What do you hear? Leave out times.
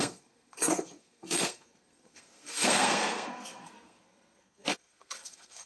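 Copper and brass plumbing fittings and hand tools knocking and clinking as they are handled on a workbench.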